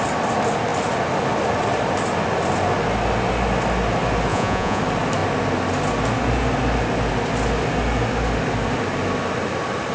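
Interior noise of a Scania K320UB city bus under way: its five-cylinder diesel engine running with road and tyre noise, and a low drone from about two and a half to eight and a half seconds in. The noise eases a little near the end as the bus slows toward stopped traffic.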